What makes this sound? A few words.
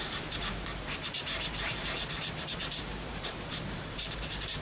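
marker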